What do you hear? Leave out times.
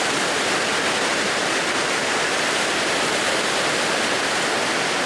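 Small waves breaking and washing up a sandy beach: a steady rushing hiss of surf.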